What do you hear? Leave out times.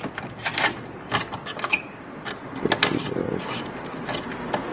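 Hand tools working the fairing bolts on a motorcycle: irregular small metallic clicks and taps with rubbing and scraping as the fasteners are undone.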